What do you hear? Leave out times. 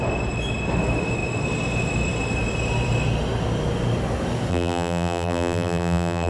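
R160 subway cars rolling past along the platform, a steady low rumble with a high-pitched squeal from the wheels over it. The squeal breaks off briefly a few times.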